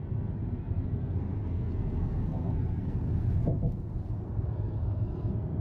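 Steady road noise inside a car's cabin at highway speed: a continuous low rumble of tyres and engine.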